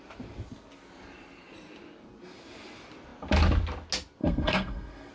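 A motorhome's interior washroom door being handled: a few light knocks, then two loud thuds about a second apart.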